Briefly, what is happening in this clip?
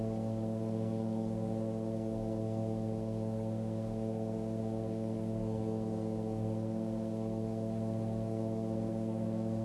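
Titan Tornado light aircraft's engine and propeller running steadily at takeoff and climb power: an even, muffled drone with no change in pitch.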